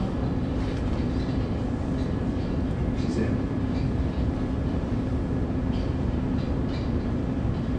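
A steady low rumble with a constant hum, and faint voices murmuring underneath.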